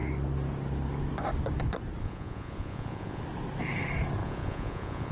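Road traffic on the bridge: a steady low hum of engine and tyres from passing vehicles. A few sharp clicks come about one and a half to two seconds in.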